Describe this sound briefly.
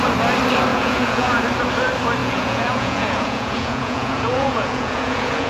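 A field of Street Stock race cars running at speed around a dirt speedway oval, their engines blending into one steady drone that swells and eases slightly as the pack passes, with a race commentator's voice over the public address heard underneath.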